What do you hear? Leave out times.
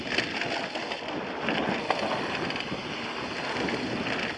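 Mountain bike rolling along a dirt trail: a steady rush of tyre noise and wind across the microphone, with scattered short clicks and rattles from the bike.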